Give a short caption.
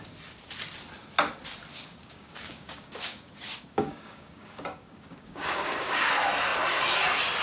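Siegley StS #7 bench plane cutting along a pine board.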